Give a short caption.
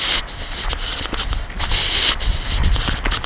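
Footsteps crunching in snow at a steady walking pace, over a low rumble of wind on the microphone.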